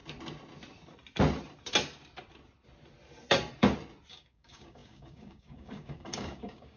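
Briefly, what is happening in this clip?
Knocks and clatter of an umbrella stand being handled and set up.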